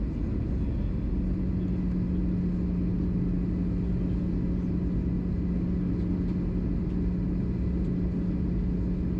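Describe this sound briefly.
Airbus A320 cabin noise in flight: a steady rumble of the engines and rushing air.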